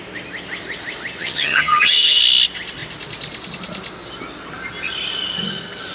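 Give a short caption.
Eurasian blackbird singing.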